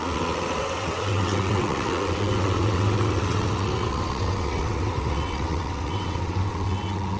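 Diesel engine of a heavily loaded Tata 3718 14-wheeler truck running steadily as the truck pulls away. Faint short beeps repeat near the end.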